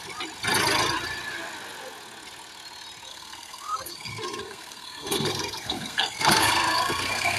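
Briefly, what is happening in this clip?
Massey Ferguson 260 Turbo tractor's three-cylinder diesel engine working under load as it pushes chopped fodder with a front blade.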